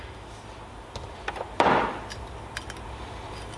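Valve cover being worked loose and lifted off a Predator 212cc Hemi engine: a clunk about one and a half seconds in, with light metallic clicks and taps, over a steady low hum.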